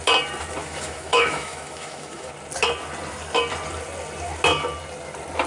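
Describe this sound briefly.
Spatula stirring peas, tomatoes and onions frying in a stainless steel pot: irregular knocks and scrapes against the metal, a few ringing briefly, over a soft sizzle.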